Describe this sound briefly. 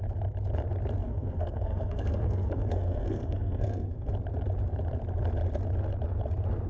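Mountain bike riding a dirt trail: a steady wind rumble on the microphone and tyre noise, with scattered clicks and rattles from the bike over the ground.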